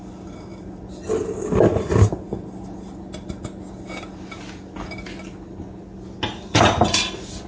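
Kitchenware clattering against a stainless steel mixing bowl on a stone counter, in two short bursts of knocks about five seconds apart.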